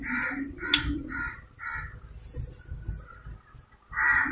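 A crow cawing: a run of about six harsh caws over the first two seconds, then one more near the end. A single sharp click about a second in.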